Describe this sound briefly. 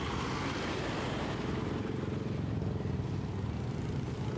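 Roadside traffic: a steady low rumble of motorcycles and scooters, with several passing close by one after another.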